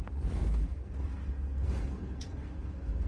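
Inside an Optare Solo SR single-deck bus on the move: steady low engine and road rumble with a constant drone. A couple of brief clicks from the bus interior come through past the middle.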